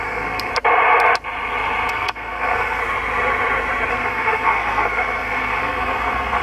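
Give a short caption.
CB radio receiver on 27 MHz playing band-limited hiss with garbled voices coming through it, while the radio is retuned and switched to LSB single sideband. It sounds like searching for the other station. A few clicks and brief dropouts are heard as the settings change.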